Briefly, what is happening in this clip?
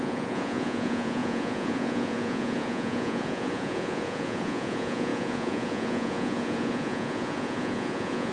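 Steady background hum and rushing noise with a few faint, steady low tones underneath.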